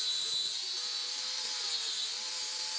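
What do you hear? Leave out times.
Angle grinder grinding rust off a steel axe head: a steady motor whine over a loud hissing grind. The pitch sags and recovers slightly a few times as the disc is pressed into the metal.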